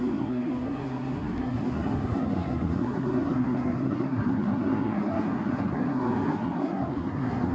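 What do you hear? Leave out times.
Several F1 stock cars' V8 engines racing together on a short oval, loud throughout, their engine notes rising and falling again and again as the cars accelerate and lift off round the bends.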